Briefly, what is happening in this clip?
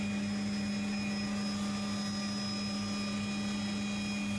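Helicopter engine and rotor heard from inside the cabin during lift-off and climb-out: a loud steady drone with a strong low hum and thin high whines.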